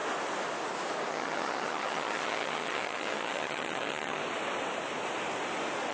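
Rough sea surf breaking steadily over shoreline rocks, a continuous rushing hiss of waves and foam.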